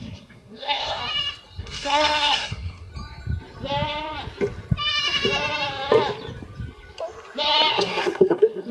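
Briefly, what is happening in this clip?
Goats bleating over and over.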